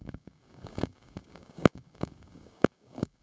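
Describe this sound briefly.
Muffled underwater audio from a camera held below the surface: a low, throbbing rumble broken by irregular sharp knocks and clicks.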